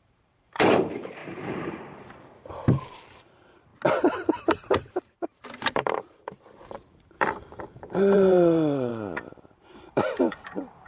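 A single rifle shot from a 6.5 mm Carcano M38 carbine about half a second in, ringing out and dying away over a couple of seconds. After it come metallic clicks of the bolt being worked and a man laughing, with one long falling vocal sound near the end.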